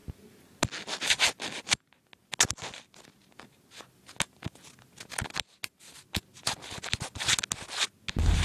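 Camera handling noise: fingers scratching and rubbing over the camera and its microphone in quick, irregular strokes with sharp clicks. Near the end a loud low rumble sets in.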